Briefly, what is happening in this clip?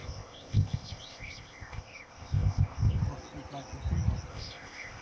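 Insects buzzing steadily, with scattered short bird chirps and irregular low rumbles of wind on the microphone.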